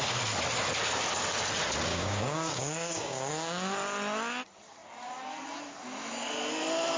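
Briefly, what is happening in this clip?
Group F rally cars' engines at full throttle on gravel stages, one car after another: the engine pitch climbs through each gear, drops at the shifts, and falls away as the driver lifts for the corners, with tyres scrabbling on the gravel.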